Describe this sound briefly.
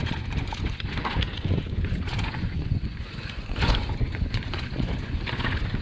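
Mountain bike riding down a rough, stony dirt singletrack: steady wind buffeting on the rider-mounted camera's microphone, with frequent knocks and rattles from the bike over the stones.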